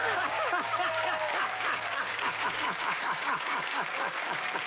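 A man laughing hard: a long string of short, falling 'ha' sounds, about four to five a second, over applause.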